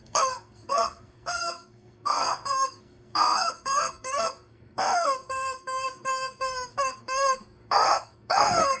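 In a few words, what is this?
squeaky toy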